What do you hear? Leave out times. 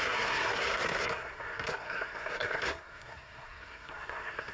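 Radio-controlled car's motor running, its pitch rising and falling with the throttle, with rattling of the chassis on the asphalt. It eases off several times, briefly dropping in level.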